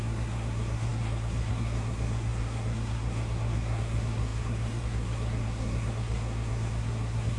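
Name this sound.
hum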